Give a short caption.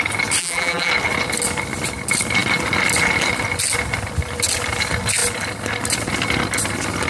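A wooden pull-toy train dragged on a string over a concrete sidewalk. Its wooden wheels rattle as it rolls.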